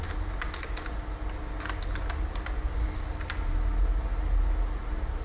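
Typing on a computer keyboard: separate key clicks at an uneven pace, with short pauses between them.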